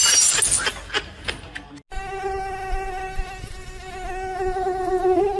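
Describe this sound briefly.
Domestic cats meowing and yowling.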